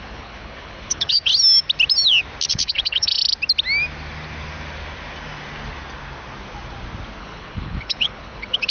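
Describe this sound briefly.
Wild-caught European goldfinch singing.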